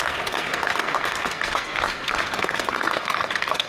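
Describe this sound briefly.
Spectators in a sports hall applauding.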